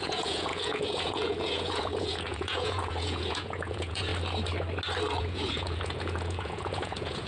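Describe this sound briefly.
Jute-leaf and pork broth bubbling at a rolling boil in a large aluminium kadai, stirred with a wooden spoon.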